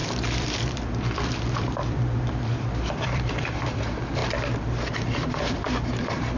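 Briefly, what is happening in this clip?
Clear plastic packaging crinkling and crackling in the hands as it is handled and opened, with scattered sharp crackles throughout. A steady low hum runs underneath.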